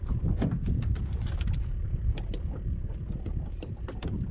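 Wind buffeting the microphone on an open boat, a steady low rumble, with irregular sharp clicks and knocks about two or three times a second while a fish is reeled in and lifted aboard.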